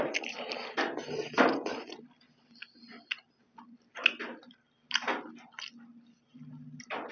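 Two people biting into and chewing large pieces of bone-in beef held in their hands, with wet, open-mouthed smacking. The bites and tearing are loudest in the first two seconds, then give way to scattered short wet chewing clicks.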